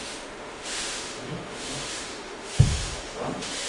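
Cloth swishing in short hissy bursts about once a second as two judoka in judo gis move through a slow kata on tatami, with one dull thump a little under three seconds in.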